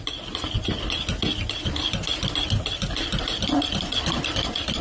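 Wire whisk beating egg yolk into yogurt in a glass bowl: rapid, irregular clicks and scrapes of the wires against the glass.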